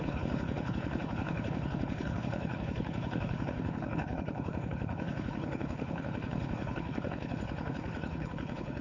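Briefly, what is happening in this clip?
Kubota RT120 two-wheel walking tractor's single-cylinder diesel engine running steadily as the tractor works through a muddy paddy.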